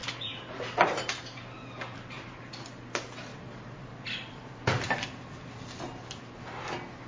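Scattered knocks, clicks and light clatter of objects being handled and set down on a wooden desk, over a steady low hum.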